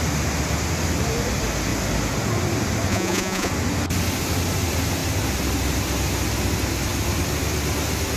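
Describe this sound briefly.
Large waterfall pouring heavily into its gorge: a loud, steady rush of falling water with no breaks.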